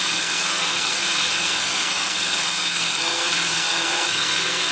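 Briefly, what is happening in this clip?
Cordless drill spinning a power-sanding disc against a red mallee burl bowl: a steady high motor whine over a continuous rasping hiss of abrasive on wood.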